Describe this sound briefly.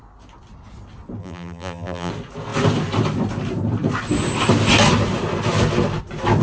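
Cordless drill boring a pilot hole through a drawer runner into the wooden drawer side.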